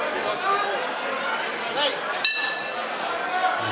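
Boxing-night crowd chattering and shouting in a large reverberant hall, with one sharp metallic ring a little past halfway through.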